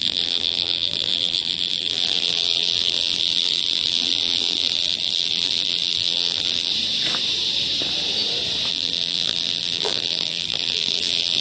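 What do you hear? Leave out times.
Evening chorus of insects.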